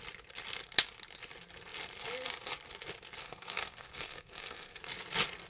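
Clear plastic packaging bag crinkling and rustling as it is handled and pulled open. There is a sharp snap about a second in and another near the end.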